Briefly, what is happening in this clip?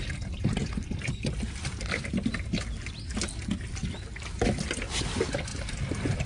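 Outdoor ambience: a steady low rumble with scattered small clicks and rustles.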